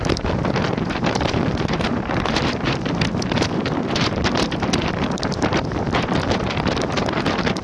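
Hurricane-force Bora wind buffeting the microphone in loud, continuous gusts, mixed with the rush of storm surf.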